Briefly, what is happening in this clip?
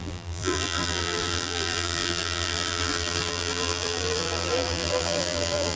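Water running from a kitchen faucet into a plastic watering can, a steady splashing whose pitch slowly rises as the can fills.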